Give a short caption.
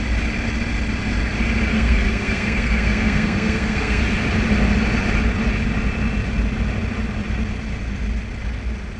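Motorbike engine running while riding along a street, with wind and road noise.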